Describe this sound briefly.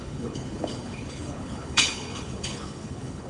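Metal tongs clinking against a ceramic plate while noodles are served: a few sharp clinks.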